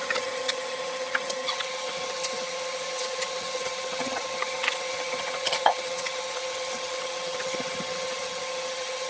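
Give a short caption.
Paintbrush being dipped and worked against a foil tray of finish and stroked along a wooden threshold ramp: scattered light taps and clicks.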